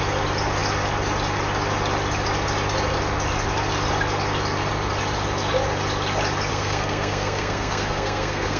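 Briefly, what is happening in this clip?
Aquarium pump running: a steady rush of moving water over a constant low hum.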